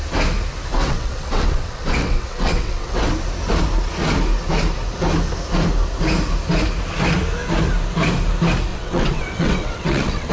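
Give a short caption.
Narrow-gauge steam tank locomotive under way.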